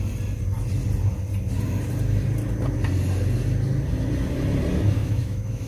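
Steady low rumble with a faint constant hum over it, with no clear events.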